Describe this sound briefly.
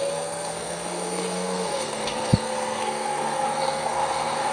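A Nissan Frontier's 4.0 L V6 running through a Magnaflow single-in, dual-out exhaust as the truck drives away. A steady exhaust drone drops in pitch in steps and fades into the distance. Birds chirp faintly over it, with a couple of sharp clicks.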